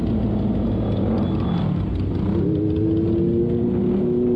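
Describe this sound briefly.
Honda CBR650R inline-four engine pulling up through the gears, its pitch climbing in steps between shifts.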